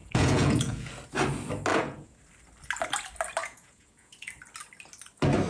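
Close-miked sips and gulps of a drink from a glass, in a few loud swallows with small wet mouth clicks between them. A sharp breath out comes near the end.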